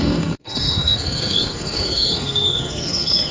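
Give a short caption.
Steady high-pitched insect drone from the swamp.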